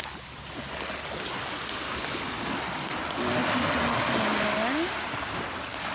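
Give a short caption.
Small waves washing up a sandy beach.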